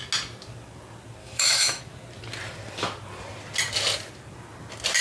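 Steel spoon and whisk clinking and scraping against stainless steel bowls: a handful of short separate clatters, the loudest about one and a half seconds in and another near the end.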